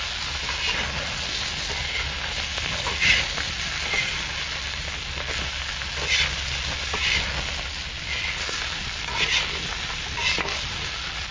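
Whole shrimp sizzling in a black steel pan over an open wood fire. A wooden spatula and a knife scrape the pan as they turn the shrimp, about once a second, the loudest stroke about three seconds in.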